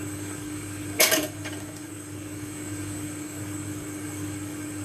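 Steady low machine hum, with one short sharp crack about a second in.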